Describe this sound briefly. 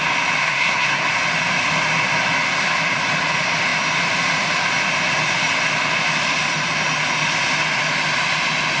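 Airbus A320's twin jet engines running steadily at taxi power as the airliner taxis close by: an unchanging whine of several held tones over a rushing noise.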